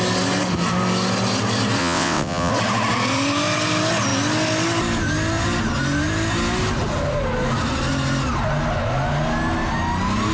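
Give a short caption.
A 1000 hp Nissan S15 Silvia drift car on track, its engine revving up and dropping back again and again through the drifts, with tyre squeal.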